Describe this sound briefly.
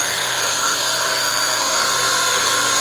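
Small electric motors of two radio-controlled model boats whining steadily as the boats run across the water.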